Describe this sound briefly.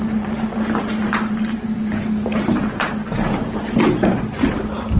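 Footsteps over plaster debris and rubble on a floor.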